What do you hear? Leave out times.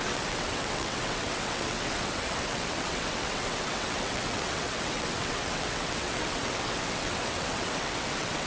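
Steady static hiss from an analog FPV video receiver picking up no signal, the sound of a lost video link.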